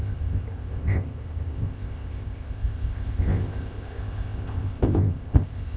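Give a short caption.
Enclosed cable car cabin travelling along its cable: a steady low rumble.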